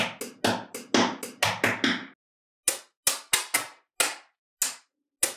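Small neodymium magnetic balls snapping and clacking together. A quick run of about ten sharp clicks, then single clicks about every half second.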